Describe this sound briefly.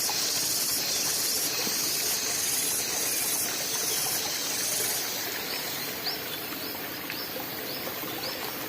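Steady high-pitched insect chorus over field ambience.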